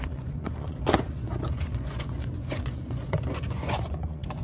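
Scrapes and sharp clicks of a new oil filter and its cardboard box being handled, irregular and several, the loudest about a second in, over a steady low rumble.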